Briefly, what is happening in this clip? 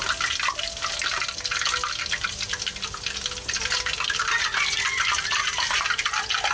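Tofu deep-frying in hot oil in a wok, the oil sizzling with a steady dense crackle.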